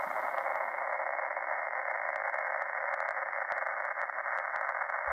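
A steady hiss of static, like an untuned radio, held in the middle range, with faint scattered ticks over it.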